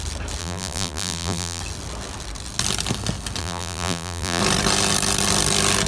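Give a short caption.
High-voltage arc from a microwave-oven transformer burning through a wet wooden board: a steady mains buzz with crackling and hissing as the wood burns.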